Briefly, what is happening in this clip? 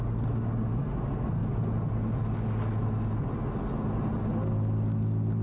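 A Porsche's engine drones steadily while cruising, heard from inside the cabin over tyre and road noise.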